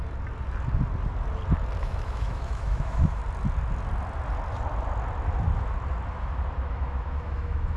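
Steady low rumble of vehicle noise, with a few short dull thumps between about a half and three and a half seconds in.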